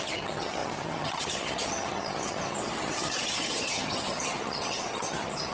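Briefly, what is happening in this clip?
A flock of saffron finches chirping, many short, high calls overlapping throughout.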